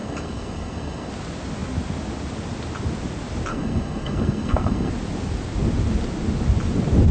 Niedertiefenbach, Beselich - flag
quite village, winter night, a flag in the low wind
(Sony PCM D50)
Beselich, Germany, 19 December 2012